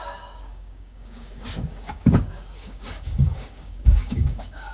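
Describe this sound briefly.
Scattered knocks and thumps of someone moving about and handling things around a wooden loft bed frame, three sharper knocks standing out. Between them come short breathy exhales and low murmurs.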